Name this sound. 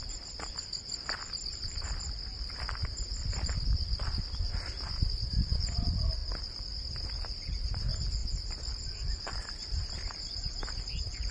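insects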